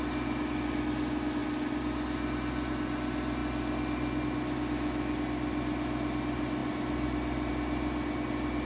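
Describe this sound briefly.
Boat engine running steadily at an even pitch, heard from on board while under way.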